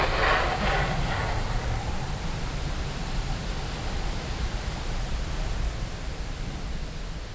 road to enscherange, cyclist
At the road to Enscherange on a mild windy summer day. The sound of a cyclist passing by. One of many who use the region to exercise.
Straße nach Enscherange, Fahrradfahrer
Auf der Straße nach Enscherange an einem milden windigen Sommertag. Das Geräusch von einem vorbeifahrenden Radfahrer. Einer von vielen Fahrern, die in der Gegend trainieren.
route d'Enscherange, cycliste
Sur la route d’Enscherange, un jour d’été doux et venteux. Le bruit d’un cycliste qui passe. Un cycliste parmi les nombreux qui s’entraînent dans la région.